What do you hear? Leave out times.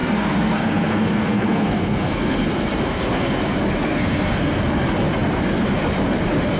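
Container freight train hauled by New Zealand EF class 30 electric locomotives rolling past close by: a dense, steady noise of wagon wheels running on the rails, with faint thin high tones from the wheels.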